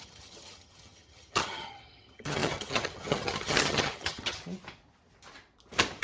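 Paper grocery bag crinkling and rustling as a hand opens it and rummages inside, with a short knock near the end.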